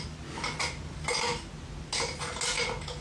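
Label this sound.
makeup containers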